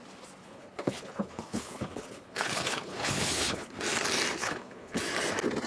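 A few light knocks, then from about two and a half seconds in loud scraping and rustling of cardboard and styrofoam packing as an electric scooter is pulled up out of its box.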